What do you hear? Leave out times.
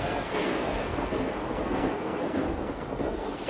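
Heavy hail falling on clay tile roofs: a loud, continuous roar of countless impacts.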